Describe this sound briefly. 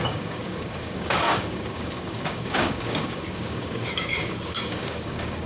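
Kitchen handling noise.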